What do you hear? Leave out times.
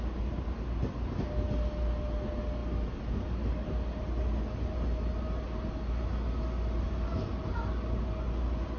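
A Washington Metro railcar running at speed, heard from inside the car: a steady low rumble of wheels on the rails and the car's running gear.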